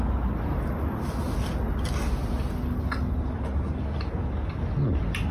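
A man chewing a bite of smoked meat: faint, scattered mouth clicks over a steady low background hum.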